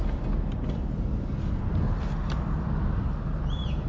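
Small motorcycle running steadily while riding, with engine and road noise. A brief high chirp about three and a half seconds in.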